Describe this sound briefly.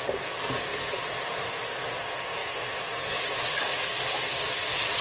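Garlic and shrimp sizzling in hot oil in a wok.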